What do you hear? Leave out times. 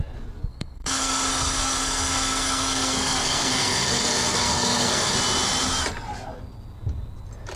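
Cordless drill driving screws up into a wooden perch.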